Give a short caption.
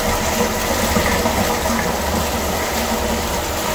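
Aquarium filter running: a steady rush of moving water over a low hum, with a few faint steady tones.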